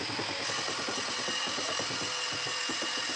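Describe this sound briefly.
A steady machine noise at an even, loud level.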